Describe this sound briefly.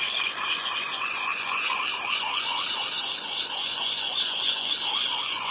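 A single sharp click.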